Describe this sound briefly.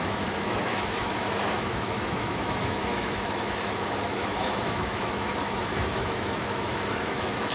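Bosch BGS21X320 bagless cylinder vacuum cleaner running steadily, a high motor whine over the rush of air through the floor nozzle, with a few short knocks along the way.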